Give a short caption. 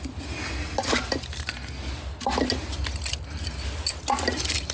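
Split wooden kindling sticks being dropped and set one by one into a soot-blackened metal bucket.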